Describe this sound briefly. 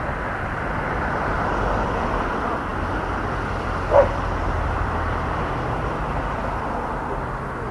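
A steady outdoor rushing noise.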